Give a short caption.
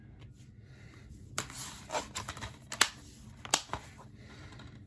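Clicks and knocks of a plastic DVD case being handled.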